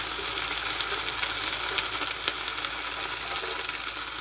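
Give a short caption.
Garlic fried rice and mushrooms sizzling steadily in butter in a frying pan on a gas burner.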